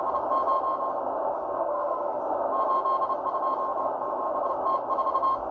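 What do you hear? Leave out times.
Morse code from the Russian M12 number station on a Tecsun H-501X shortwave receiver in upper sideband: a single mid-pitched beep keyed on and off in dots and dashes, sending random letters and numbers, over a steady bed of shortwave static hiss.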